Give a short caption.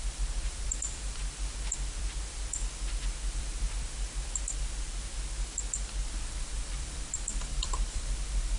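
Computer mouse clicking.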